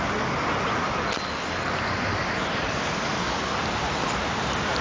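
Steady, noisy outdoor beach ambience, a continuous wash with no clear single source, broken by one sharp click about one and a half seconds in.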